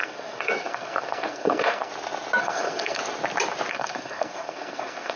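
A metal spoon clinking and knocking against a metal pot as boiled potato pieces are prodded to test that they are soft, with a few sharp knocks, the loudest about one and a half seconds in.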